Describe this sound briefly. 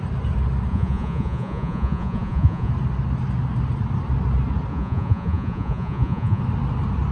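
Steady rumble of road traffic.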